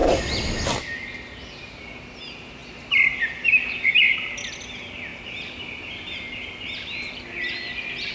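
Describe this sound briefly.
Outdoor rural ambience: birds chirping over a steady high insect trill and low rumble.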